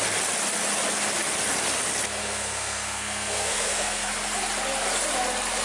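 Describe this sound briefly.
Steady rush of running water in an indoor swimming pool.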